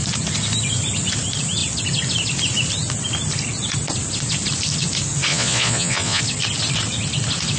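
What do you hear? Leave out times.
A steady, high-pitched outdoor insect chorus drones throughout.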